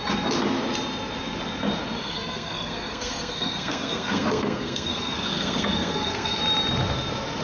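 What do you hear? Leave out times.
Three-lane sachet packaging machine running.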